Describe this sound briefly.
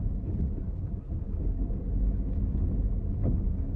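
Low rumble of a car driving slowly over a rough dirt road, heard from inside the cabin.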